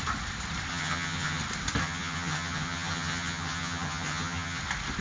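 Hailstorm: hail falling steadily, a dense, even patter of many small hits over a low rumble.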